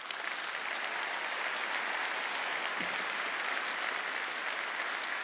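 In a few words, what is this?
applause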